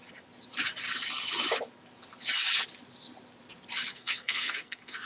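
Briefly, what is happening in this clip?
Folded paper pages and waxed thread being handled while sewing a book.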